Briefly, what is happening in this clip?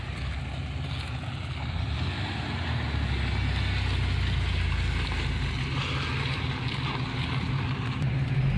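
Engines running and tyres on dirt as a lifted first-generation Ford Explorer drives off across a gravel lot.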